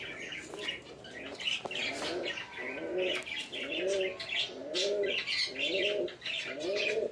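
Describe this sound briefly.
Caged birds calling.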